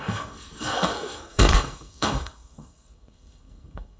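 Soft rustling, then two sharp knocks about half a second apart, the first the louder.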